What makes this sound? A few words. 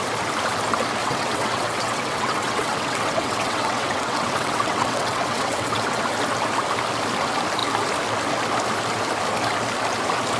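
stream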